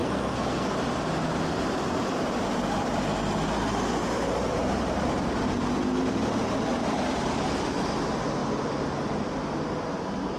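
Street traffic: cars driving past through a junction at low speed with a steady engine and tyre noise. One car passes closest, loudest about six seconds in.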